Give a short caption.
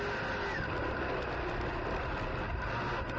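Dirt-track race car's V8 engine running at racing speed, heard from inside the cockpit. The engine note rises and falls with the throttle through the turn, over a steady roar of engine and tyres on dirt.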